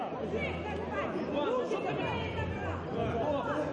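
A crowd of men's voices talking loudly over one another, many at once, during a pushing scuffle at a doorway.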